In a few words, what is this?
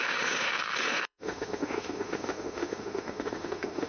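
coffee grinder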